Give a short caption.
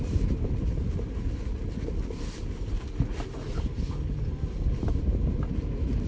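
Ride noise from an e-bike rolling along a paved street: a steady low rumble of tyre, road and wind noise on the microphone, with scattered light clicks and rattles.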